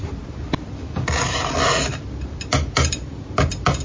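A short scraping rub about a second in, then four sharp clicks in two quick pairs near the end as chopsticks tap together and against a ceramic plate.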